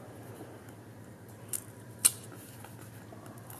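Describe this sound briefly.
Die-cut slots in a card sheet being poked out with a thin metal pick: several short, sharp paper clicks and snaps as the pieces pop free, spread unevenly.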